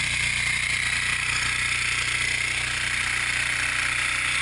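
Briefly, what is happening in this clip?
Steady hiss of water jetting from a firefighting nozzle under pump pressure, over the steady hum of a motor running underneath.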